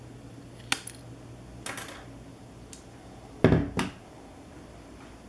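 A hand miter shear snipping through a thin balsa strip with a sharp click about half a second in. A short scratchy sound, a faint click, then a louder low knock with a click just after it follow as the tool and pieces are handled.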